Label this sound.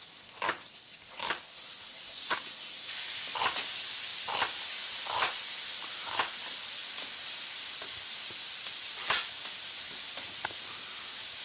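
knife chopping, frying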